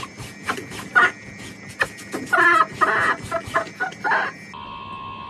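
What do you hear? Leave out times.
A nine-week-old baby fussing in short, pitched cries while his diaper is wiped and tucked, with small clicks and rustles from the wipes and diaper.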